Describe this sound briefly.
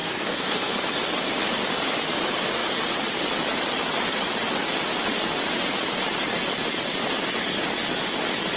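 OMAX A-Jet abrasive waterjet cutting head cutting through a metal plate: a steady, high-pitched hiss of the high-pressure jet.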